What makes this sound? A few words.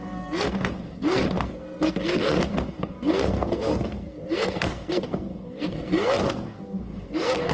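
car engine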